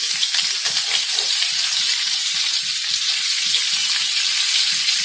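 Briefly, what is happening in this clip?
Stuffed okra frying in hot oil in a nonstick pan.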